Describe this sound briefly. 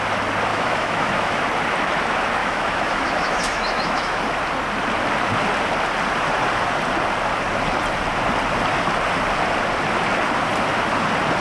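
Rushing water of a large river's current, a steady hiss-like rush.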